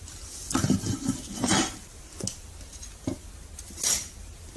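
Thin metal strip being handled, with a few light rustles and taps, then about four seconds in a single sharp snap as a cheap DIY spot welder's probes fire a weld pulse into the 0.3 mm strip.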